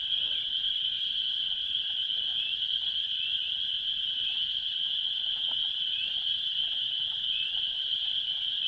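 Dense spring chorus of frogs calling from a swamp, a steady high-pitched ringing made of many short rising calls. These are frogs newly emerged from winter hibernation in the mud after the thaw.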